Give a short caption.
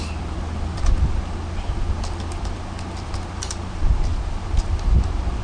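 Typing on a computer keyboard: irregular, spaced-out key clicks over a steady low hum.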